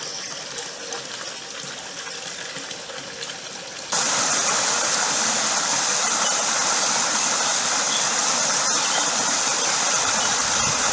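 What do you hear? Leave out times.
A small mountain stream trickling and running over stones and leaf litter, a steady watery hiss.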